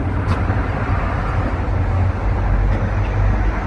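2015 Isuzu NPR gas dump truck's 6.0-litre gasoline V8 idling steadily, a low, even rumble.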